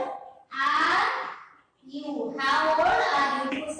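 Speech: a high-pitched voice speaking aloud in three loud phrases, the last running on past the end.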